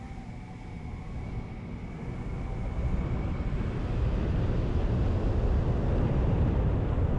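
Moving car's road and wind rumble, a steady noisy sound that grows louder about two and a half seconds in. A faint steady high tone fades out partway through.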